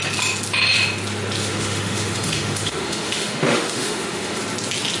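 Fluid from the opened mini bike engine case trickling and splashing steadily into a plastic drain pan, with a few light clinks.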